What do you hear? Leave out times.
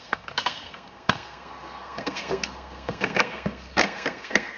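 Plastic wheel arch liner being worked free: sharp clicks and snaps from push-in clips prised out with a thin tool, with scraping and rustling as the liner is flexed and pulled aside. The snaps come one after another.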